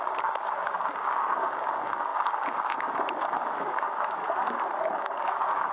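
Underwater sound picked up by a camera held below the surface: a steady muffled wash of moving water, with many sharp clicks and crackles scattered irregularly through it.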